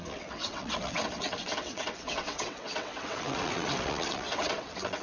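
Knife sawing through a stingray's wing flesh and cartilage: a run of short, irregular rasping strokes.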